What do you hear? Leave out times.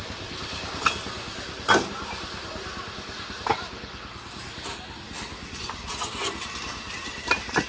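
Single-cylinder diesel engine of a two-wheel power tiller running with a fast, even chugging.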